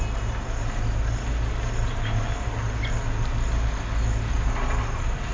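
Steady low background rumble, with a few faint short bird chirps about one and a half and two and a half seconds in.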